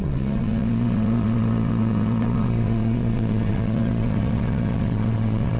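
Car engine revved up and held at steady high revs, then cut off abruptly near the end.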